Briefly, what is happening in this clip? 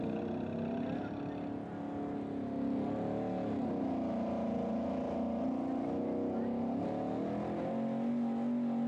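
Gasoline engine of a Chevrolet pickup in the altered stock class, run at high revs under full load as it drags a weight-transfer sled.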